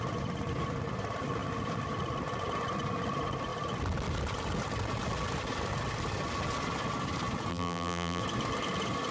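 Engine of a motorised rail trolley (zorra) running steadily as it travels along the track, a constant rumble with a steady high whine on top.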